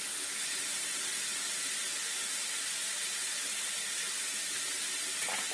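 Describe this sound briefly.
Tap water running steadily into a kitchen sink during hand dishwashing.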